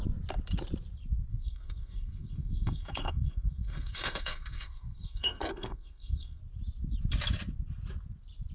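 Dishes clinking and clattering as plates and metal bowls are washed by hand in a metal basin: scattered short clinks, with a longer clatter about three and a half seconds in, over a steady low rumble.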